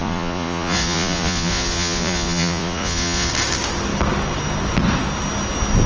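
Electric welding arc crackling on the car's steel quarter panel in two runs of about a second and a half each, followed by two sharp clicks and a low knock near the end.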